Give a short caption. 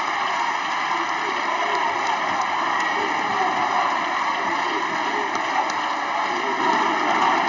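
A large assembly of people clapping: dense, sustained applause that keeps an even level throughout, with voices mixed in under it.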